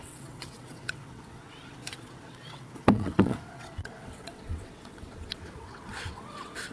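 Chopsticks clicking and scraping against a ceramic bowl and plate as braised pork and preserved mustard greens are pushed into rice, with two louder knocks of china a little past three seconds. Chewing with soft mouth sounds follows in the second half.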